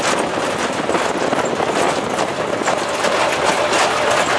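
Ride noise in the open back of a moving tuk-tuk: a dense, continuous rattling clatter of the metal rear bed and railings over the road, with a few sharper knocks near the start and about four seconds in.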